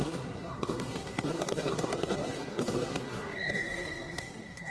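Firecrackers and fireworks popping and cracking in quick irregular succession over a dense street din. About three and a half seconds in, a steady shrill whistle tone joins and holds to the end.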